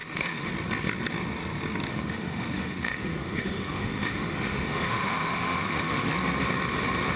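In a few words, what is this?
ATV engine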